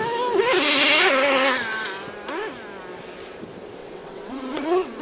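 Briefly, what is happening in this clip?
Traxxas T-Maxx's modded 3.3 nitro engine with a drilled-out resonator pipe, revving up and down in a high buzz as the truck is driven.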